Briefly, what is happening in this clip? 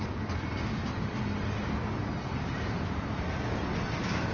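Double-stack intermodal freight train's container well cars rolling steadily past, with a continuous rumble and wheels clicking over the rail joints.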